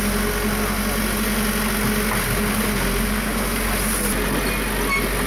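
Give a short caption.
Caterpillar 312C hydraulic excavator's diesel engine running steadily as the machine works its boom and bucket.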